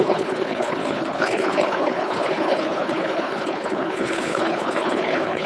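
Distant helicopter hovering, a steady engine drone over a steady rush of wind and breaking surf.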